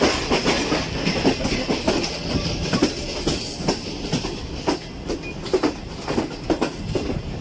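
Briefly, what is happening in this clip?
Wheels of a Pakistan Railways passenger coach running over the track through a station yard: a steady rolling rumble with irregular clickety-clack as the wheels cross rail joints and points.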